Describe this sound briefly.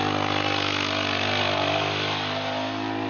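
TGB 550 LT quad bike's single-cylinder four-stroke engine running hard through snow, the revs rising and falling as it is ridden.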